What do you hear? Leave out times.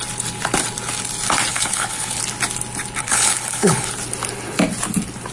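Plastic packaging and bubble wrap being crinkled, pulled and torn open by hand: a long run of irregular crackles and sharp clicks, with a few short squeaky falling tones.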